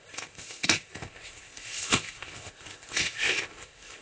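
A cardboard shipping box being opened by hand: flaps scraping and crackling, with a few sharp cracks and rips, the loudest about a second in.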